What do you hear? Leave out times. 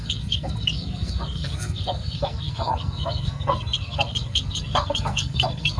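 Chicks peeping in a rapid run of short, high-pitched cheeps, with lower clucking among them.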